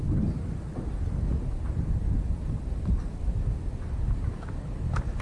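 Wind buffeting the microphone as a steady low rumble. A few sharp, scattered claps from spectators start near the end.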